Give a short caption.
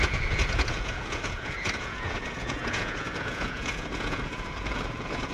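Roller coaster train running along its track, with a steady rumble and wind rushing over the on-ride camera's microphone. Brief riders' shouts come through now and then.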